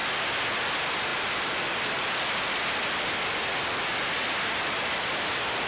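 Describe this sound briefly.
Twin jet engines of a Super Hornet fighter running on a carrier catapult with a steady high whine.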